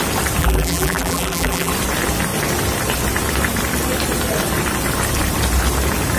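Fish curry simmering in a steel pot on a gas burner: a faint steady bubbling with scattered small pops. A brief clink comes near the end as a steel lid is set on the pot.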